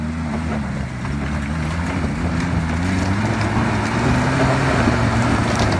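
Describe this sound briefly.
Daihatsu Feroza's 2.8 turbo engine running under load as the 4x4 climbs a rocky dirt track, its revs wavering up and down. It grows louder as the vehicle approaches.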